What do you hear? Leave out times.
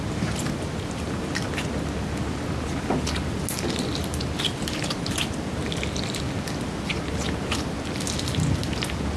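Clear slime being kneaded, squeezed and stretched by hand, making irregular sticky clicks and pops as it is worked.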